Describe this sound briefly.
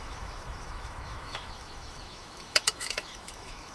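Outdoor ambience.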